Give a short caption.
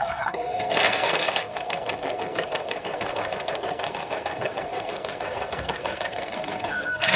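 Kid Connection toy washing machine running a cycle.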